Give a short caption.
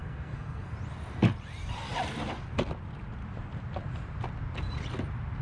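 Brushless electric RC monster truck (Redcat Volcano EPX Pro) running on grass, its motor whining up and down, with sharp knocks as it crashes and tumbles.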